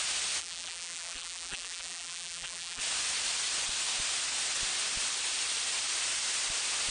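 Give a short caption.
Steady, even hiss of recording noise, with no other clear sound above it.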